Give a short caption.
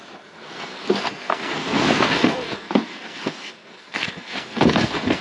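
Nylon fabric of a pop-up hub ice shelter rustling and flapping as its wall panels are pushed out, in two rustling spells with a few sharp snaps.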